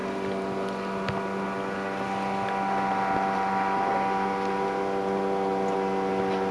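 A steady hum holding one pitch, with a ladder of overtones above it, and a single faint tick about a second in.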